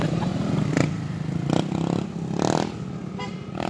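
Several motor scooters pass at low speed, their small engines running steadily. Voices come through briefly near the middle and end.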